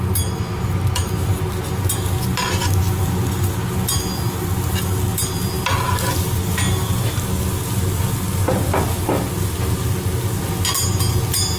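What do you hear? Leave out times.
Sliced vegetables sizzling on a hot teppanyaki steel griddle, with metal spatulas clicking and scraping on the plate.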